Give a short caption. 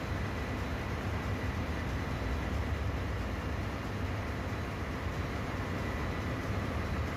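Ship's engine-room machinery running: a loud, steady drone with a heavy low rumble and a thin constant whine over it, unchanging throughout.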